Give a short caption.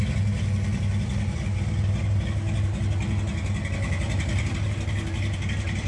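The 1965 C10's LSX V8 idling steadily, a constant low engine note at an even level throughout.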